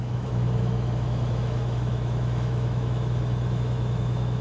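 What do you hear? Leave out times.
Peterbilt 389's Caterpillar 6NZ (C15) inline-six diesel heard from inside the cab, running steadily under way.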